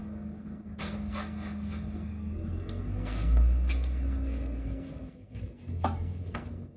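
Hand scoop scraping damp Portland-cement-and-sand mix out of a plastic tub and dumping it into a steel block mold: repeated scrapes and dull knocks. A low rumble underneath swells about three and a half seconds in, then fades out.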